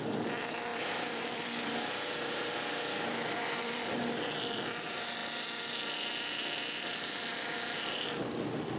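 Motor-driven Sandiflex sanding wheel running with a steady hum while a carved wood piece is pressed against its abrasive strips, giving a hissing, rubbing sound. The sound drops away near the end.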